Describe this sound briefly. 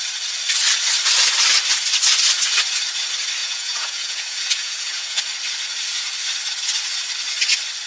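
Crinkly rustling of a paper stick packet of cocoa being handled and tipped into a stainless steel camping mug, over a steady hiss.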